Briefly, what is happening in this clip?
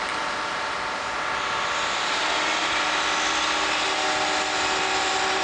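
Liebherr HS 875 crawler crane's diesel engine running under load, a steady hum of several tones.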